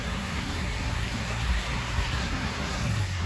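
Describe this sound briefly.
Maruti Suzuki Alto 800's three-cylinder petrol engine idling steadily, heard from inside the cabin, while its newly fitted sequential CNG kit is being calibrated from a laptop.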